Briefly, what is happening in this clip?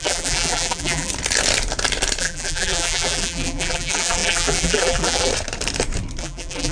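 Foil wrapper of a trading-card pack being torn open and crinkled by hand.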